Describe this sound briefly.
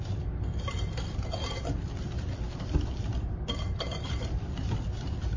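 Wire whisk beating wet cake batter in a glass bowl: a steady stirring swish with many light clinks and taps of the wire against the glass, over a low steady hum.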